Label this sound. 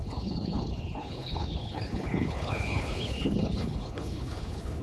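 cat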